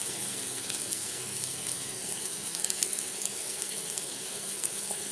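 Masala-coated pomfret pieces sizzling steadily in shallow oil on a nonstick tawa, with many fine crackles.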